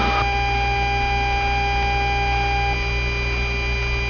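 Steady electrical hum with several faint steady tones over a low hiss, the cockpit's background on the crew audio during the approach; one faint tone stops about three seconds in.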